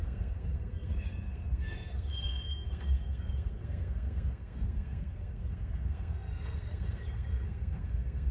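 Freight train rolling past with a steady low rumble and a few brief, high wheel squeals in the first three seconds.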